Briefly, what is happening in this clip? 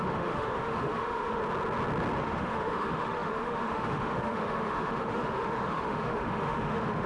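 Steady rushing wind and road noise on a bicycle-mounted camera while riding along at speed, loud and unbroken.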